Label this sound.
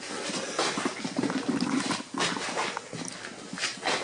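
footsteps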